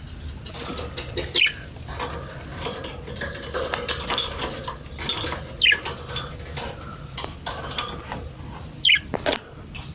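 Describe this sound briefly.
Pet budgerigars and a cockatiel chirping in a cage: short high calls scattered throughout.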